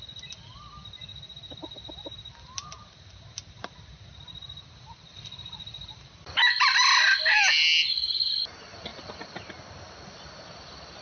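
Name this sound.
rooster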